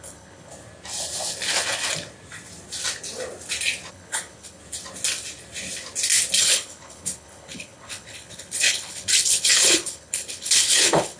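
Dry, papery garlic skins rustling and crackling as they are peeled off by hand and handled at a glass jar, in faint irregular bursts, the loudest ones in the middle and near the end.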